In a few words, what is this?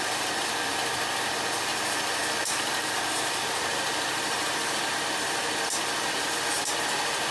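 film projector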